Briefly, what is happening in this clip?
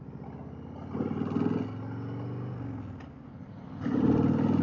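Harley-Davidson motorcycle's V-twin engine accelerating.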